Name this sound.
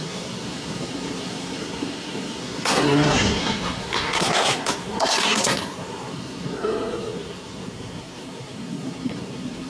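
rifle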